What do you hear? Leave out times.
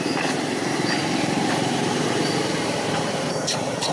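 Outdoor ambience.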